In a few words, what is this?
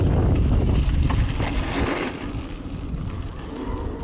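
mountain bike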